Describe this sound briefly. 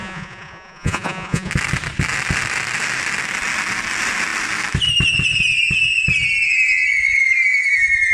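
Hands Fireworks 'Mega Blast' 42-shot consumer cake firing.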